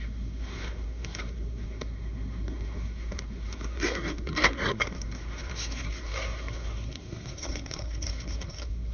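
Hands lifting and handling a red flower-shaped squishy toy: soft rubbing and crinkling, loudest in a short burst about four to five seconds in. A steady low electrical hum runs underneath.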